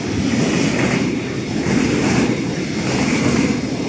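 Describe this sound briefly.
Freight train hauled by a JR EF64 electric locomotive passing through a station at speed.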